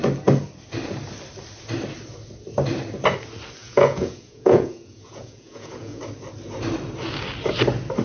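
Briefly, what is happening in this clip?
Hard plastic back cover of an Aiwa LED TV being worked at with a screwdriver and handled: irregular clicks, knocks and scrapes.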